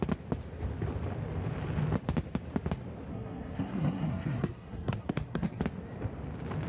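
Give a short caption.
Aerial fireworks going off.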